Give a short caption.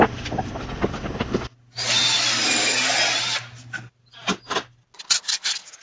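Cordless drill work on plywood in quick succession: a drill motor running steadily, several sharp wooden knocks, a bit grinding into plywood.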